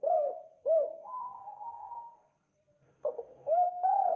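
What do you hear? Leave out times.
Spotted dove cooing.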